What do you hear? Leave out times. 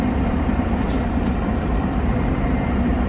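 A resin UV curing station running with a steady low hum from its turntable motor as it turns the print. There is one soft low thump late on.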